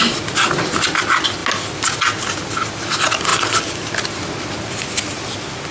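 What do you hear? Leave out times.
Small clicks and taps of plastic and metal parts being handled and fitted by hand: a Husqvarna 55 chainsaw's plastic chain-brake housing, steel brake band and lever.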